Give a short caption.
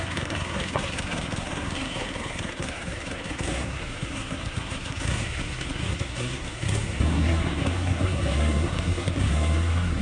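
Polaris Ranger 6x6 side-by-side's engine running at low speed as the heavily loaded machine crawls down a steep, rocky trail. The engine note rises and falls a few times with the throttle.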